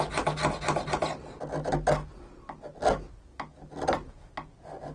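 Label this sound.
hand tool on wood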